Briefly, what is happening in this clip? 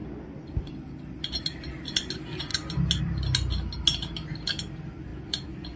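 Light, irregular metallic clicks and clinks of a steel Allen key turning a small bolt into a motorcycle engine's cylinder, tool tapping against the bolt head and the metal.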